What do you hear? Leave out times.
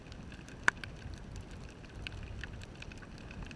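Underwater ambience picked up by a camera in its waterproof housing on a reef: a steady muffled hiss scattered with sharp clicks and crackles.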